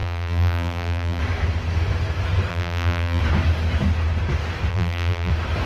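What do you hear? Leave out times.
Loaded CSX coal hopper cars rolling past close by: a steady low rumble of steel wheels on the rails, with some clacking over the rail joints.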